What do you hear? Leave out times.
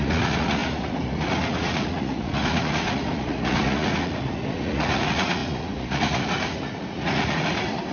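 Freight cars rolling past, their steel wheels banging over the joints of a jointed railroad diamond crossing in a steady, repeating clickety-clack over the rumble of the moving train.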